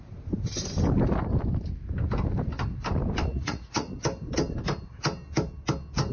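Hammer blows on metal at the car's rear strut: a steady run of sharp, ringing strikes, about three a second, starting about three seconds in, over wind noise on the microphone.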